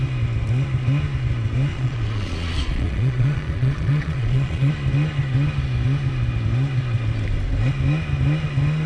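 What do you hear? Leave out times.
Polaris Rush 800 snowmobile's two-stroke twin engine running under way, its pitch rising and falling again and again as the throttle is worked.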